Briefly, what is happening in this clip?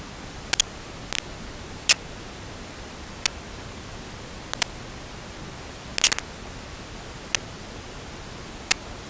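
Sparse, irregular sharp clicks and crackles over a faint steady hiss.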